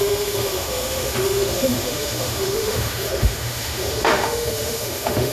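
Whisked yogurt being poured into a pot of onion-tomato masala, which sizzles and bubbles steadily in hot oil. A single sharp knock about four seconds in.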